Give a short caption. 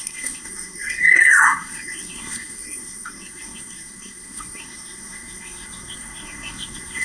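Black-naped oriole (kepodang) calling.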